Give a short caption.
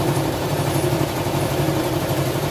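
A steady mechanical drone that holds the same low hum throughout, without changes in pitch or speed.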